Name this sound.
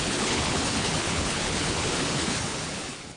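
waterfall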